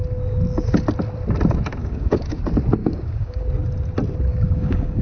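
Wind buffeting the microphone and water moving around a plastic sit-on-top fishing kayak, with scattered knocks and clicks as gear is handled on the hull. A thin steady tone sounds twice, each time for about two seconds.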